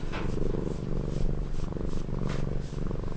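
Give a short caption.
Cat purring steadily while a hand strokes its head and cheek, with a few faint clicks over the purr.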